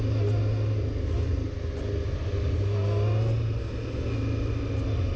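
Honda CBR600F4's inline-four engine running under way, with a steady low engine note that rises and dips slightly.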